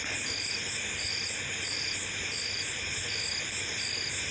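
Insects chirping steadily in the background: a high pulsed note repeating about three times every two seconds, with a faster, higher trill above it, over a faint steady background noise.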